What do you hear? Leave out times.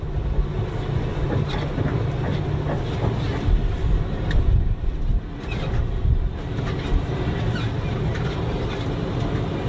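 Safari truck driving on a rough dirt track, heard from on board: a steady low rumble of engine and road, with scattered rattles and knocks from the vehicle body.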